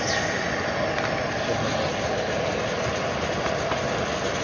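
Camp stove burner running steadily under a cast-iron skillet. A sizzle starts right at the beginning as marinated chicken and its liquid are poured from a plastic zip bag into the hot pan, with the bag crinkling.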